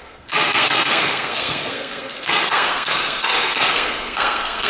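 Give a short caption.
Airsoft guns firing in a large echoing hall: rapid bursts of shots with sharp cracks and knocks, like BBs striking plywood.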